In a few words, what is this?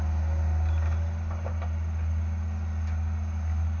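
excavator engine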